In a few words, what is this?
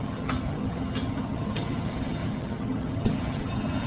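knife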